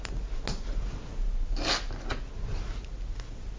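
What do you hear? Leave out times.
Plastic LEGO bricks clicking and tapping as they are handled and fitted.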